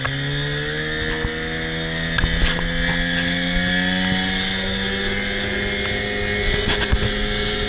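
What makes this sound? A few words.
outboard motor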